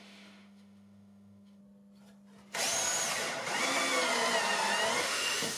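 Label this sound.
cordless drill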